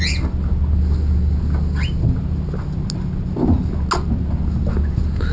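A few faint, short squeaks from a cockatiel held in the hands, with a couple of sharp clicks, over a steady low hum.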